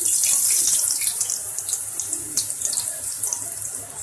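Bhatura dough deep-frying in hot oil: a loud high sizzle with many sharp crackling pops, loudest near the start and easing off over the following seconds.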